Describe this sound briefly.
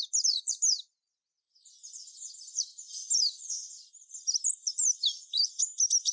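Japanese white-eye singing in the fast, continuous 'ngalas' style.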